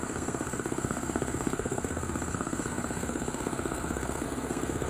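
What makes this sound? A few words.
air compressor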